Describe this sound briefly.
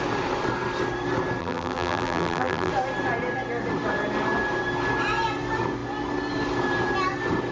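Build-A-Bear stuffing machine blowing fibre fill into a plush bear through its nozzle: a steady loud whoosh with a hum and a high whine.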